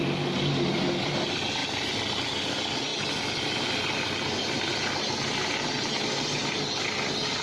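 Mortar sprayer at work: a steady hiss of compressed air blowing wet mortar out of a hand-held spray gun onto a wall. A machine hum runs under it and drops out about one and a half seconds in.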